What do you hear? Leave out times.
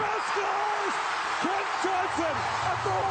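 Arena crowd erupting in cheers at an overtime winning goal.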